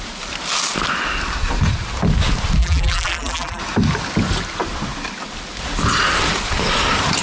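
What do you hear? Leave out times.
A loaded canoe paddled into shore.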